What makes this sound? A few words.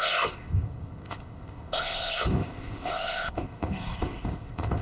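kitten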